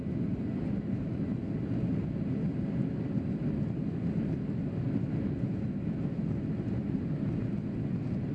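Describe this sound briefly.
Boeing 737 jet engines at takeoff thrust, heard from inside the cabin over the wing: a steady, loud rumble with a faint steady whine above it, through the takeoff roll and liftoff.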